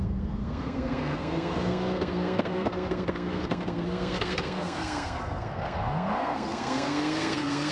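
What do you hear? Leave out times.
Hyundai Genesis Coupe drift car's twin-turbocharged 3.8-litre V6 revving up and down through a drift.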